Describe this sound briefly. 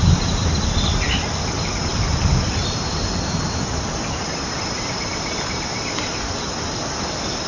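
Steady high-pitched drone of crickets and other insects in bush.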